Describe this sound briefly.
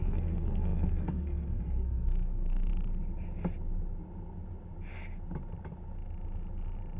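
Single-engine light aircraft's piston engine and propeller running at low power on the ground, heard from inside the cockpit as a steady drone with a deep hum.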